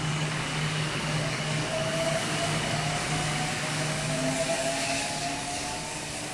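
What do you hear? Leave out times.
Odakyu 30000 series Romancecar EXE electric train pulling out past the platform. Its traction motors give a whine that rises slowly in pitch as it gathers speed, over a steady low running hum.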